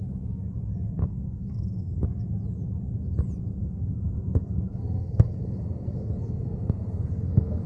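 Football being passed back and forth in the air between two players, a dull thud at each touch of the ball, about once a second, the loudest about five seconds in. A steady low rumble and high bird chirps run underneath.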